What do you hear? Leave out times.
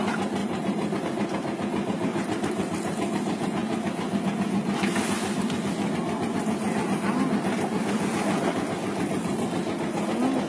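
A boat's engine running steadily, a continuous low drone with no change in pace.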